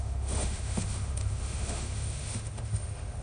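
Low steady rumble of an idling vehicle, and near the end one sharp knock as a wicker patio chair is loaded into the back of a minivan.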